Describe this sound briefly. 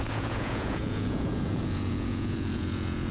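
Superbike engine running under steady load.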